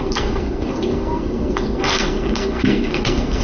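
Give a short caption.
Irregular clinks, taps and knocks of plates and cutlery being handled during a meal.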